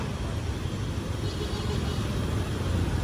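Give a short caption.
Street traffic.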